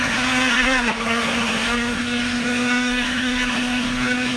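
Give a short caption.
Race car engine at full throttle heard from the cockpit with heavy wind rush.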